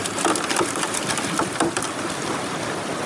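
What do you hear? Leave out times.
River water rushing through an aluminium gold sluice box, with gravel and small stones poured from a bucket clattering and ticking against the metal as they wash down the riffles. The clatter comes in dense runs between steadier stretches of flowing water.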